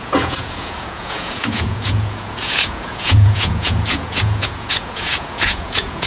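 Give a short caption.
Hands handling and fitting small metal parts on a lathe's cross slide: a run of sharp clicks and light knocks with a few dull thumps.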